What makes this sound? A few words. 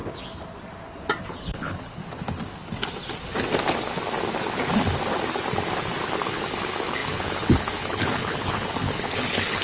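frying food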